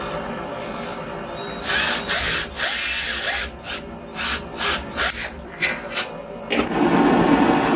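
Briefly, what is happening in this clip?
Cordless drill run in a series of short bursts, turning a rod to wind steel wire into a coil spring.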